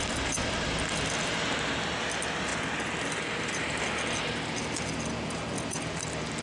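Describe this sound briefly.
A young mackerel flapping on a concrete breakwater.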